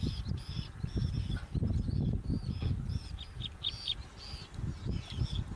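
A flock of whiskered terns calling: many short, high calls overlapping one after another, with a quick run of calls about four seconds in, over a low rumble.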